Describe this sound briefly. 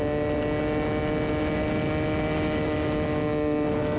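Sport motorcycle engine with an aftermarket exhaust pulling at steady revs on the move.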